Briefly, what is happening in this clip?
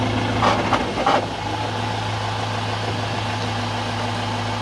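Safari jeep's engine idling steadily while the vehicle stands still.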